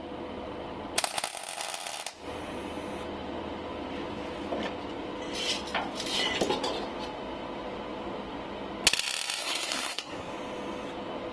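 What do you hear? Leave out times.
MIG welder laying tack welds on steel mounts.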